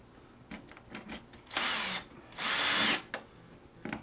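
Power drill running in two short bursts of about half a second each on the self-tapping screws of the metal blind brackets, after a few light clicks of handling.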